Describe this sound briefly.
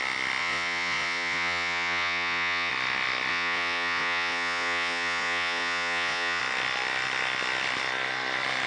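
Craftsman 20V cordless impact driver hammering steadily without a break as it drives an 8-inch lag screw into a wooden stump, labouring under the load until the lag stops turning.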